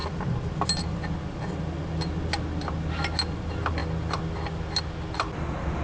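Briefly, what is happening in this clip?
Ratchet wrench on a long socket extension clicking in scattered single ticks while a starter motor mounting bolt is turned, over a steady low hum.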